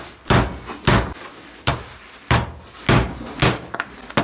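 A hammer striking the top of a wood chisel six times at about a blow every half-second, driving the chisel into a glued joint between small wood blocks to split it. A few lighter clicks and taps follow near the end.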